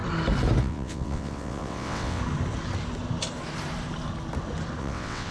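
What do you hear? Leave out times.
Wind buffeting the microphone over water slapping against a fishing boat's hull.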